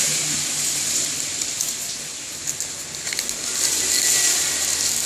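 Clear plastic shrink-wrap being peeled off a cardboard smartphone box and crumpled in the hand, crinkling with scattered crackles.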